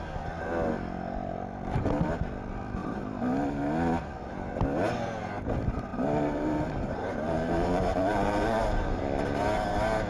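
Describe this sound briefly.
Kawasaki dirt bike's engine revving up and down as it is ridden, its pitch rising and falling over and over with the throttle and gear changes, with occasional sharp knocks and clatter.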